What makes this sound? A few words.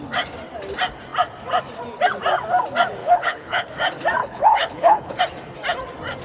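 dog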